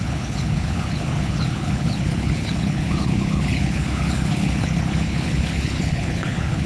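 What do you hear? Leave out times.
Outdoor ambience: a steady low rumble with a faint run of short, high, rising chirps from a small bird.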